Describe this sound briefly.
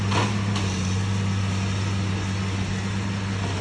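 Diesel engine of a Cat excavator-based log loader running steadily as it swings and handles logs with its grapple, with scattered knocks and clanks of logs and grapple.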